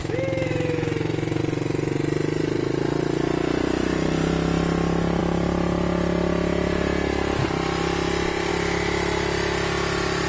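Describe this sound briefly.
Kawasaki Lakota Sport 300 ATV's single-cylinder four-stroke engine running just after starting.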